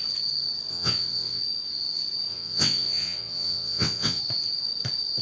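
A light ball being kicked barefoot and bouncing on concrete, sharp thuds roughly once a second. A steady high-pitched insect trill runs underneath throughout.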